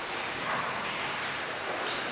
Exploring very deeply a flooded mine, in a difficult to walk place. Reverb is quite important.